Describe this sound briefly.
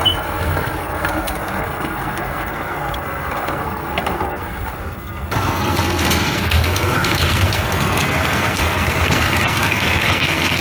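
Model trains running on layout track: a steady hum and rumble of the model motors and wheels on the rails.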